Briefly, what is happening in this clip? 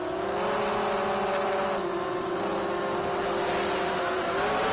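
Blackout Mini H racing quadcopter's brushless motors whining as the throttle changes.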